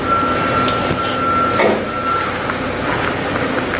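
Small metal clicks and a clunk about one and a half seconds in as needle roller bearings are handled and slid onto a motorcycle transmission main shaft, over a steady background hum with a thin steady tone that stops partway through.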